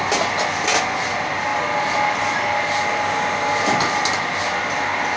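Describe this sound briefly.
Steady hum and drone of running insert moulding machinery.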